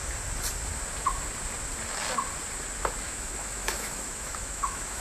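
Insects droning steadily at a high pitch. Short faint chirping notes come about once a second over it, with a few soft clicks.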